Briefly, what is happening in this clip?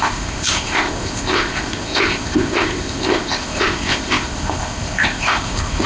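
A person chewing raw radish.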